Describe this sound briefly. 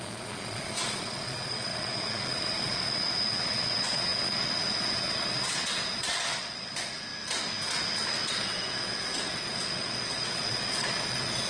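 Otis floor selector of a 1971 relay-controlled gearless lift tracking the moving car.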